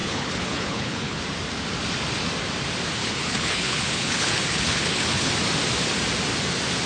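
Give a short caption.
Lake Superior waves breaking and washing up onto a sand beach.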